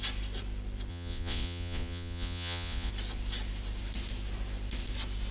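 Chalk writing on a blackboard: scratching strokes and scattered sharp taps of the chalk against the board, over a steady low hum.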